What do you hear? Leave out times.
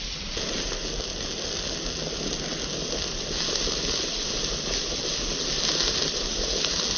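Steak sizzling on the grill of a folding hobo wood stove, with butter vegetables bubbling in a pot on a spirit stove beside it.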